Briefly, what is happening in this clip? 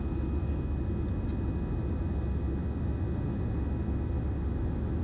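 Jet airliner cabin noise during the climb after takeoff: engines and airflow heard from a seat over the wing as a steady low rumble, with faint steady whine tones above it.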